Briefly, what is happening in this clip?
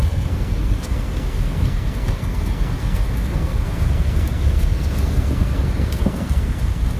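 Car driving, heard from inside the cabin: a steady low rumble of engine and road noise.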